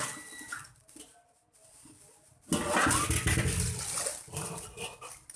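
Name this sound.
water tap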